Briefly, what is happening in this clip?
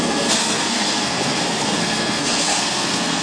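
Self-loading concrete mixer running with its drum turning: a steady, loud mechanical clatter over an even engine hum.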